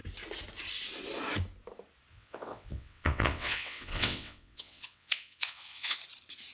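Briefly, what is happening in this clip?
Close-up unboxing sounds from the MacBook Pro's cardboard packaging.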